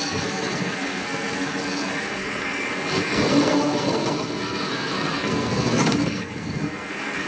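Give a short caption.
Chinese WM210V-type benchtop metal lathe running at about 520 rpm.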